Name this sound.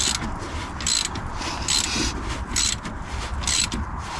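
ratchet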